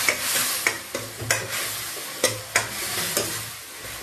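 Spatula stirring chopped mutton liver in a metal kadai, scraping and clinking against the pan several times over the steady sizzle of the frying liver and spices.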